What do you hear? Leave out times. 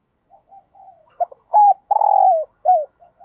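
Spotted dove cooing.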